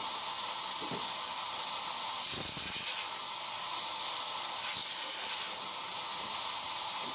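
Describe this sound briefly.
Electric balloon inflator running steadily: a small motor-driven blower giving a continuous rushing hiss with a steady high whine. A few faint clicks are scattered through it.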